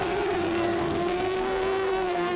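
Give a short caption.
Electric motors and propellers of an FPV drone, recorded onboard, giving a loud steady whine at one pitch with overtones.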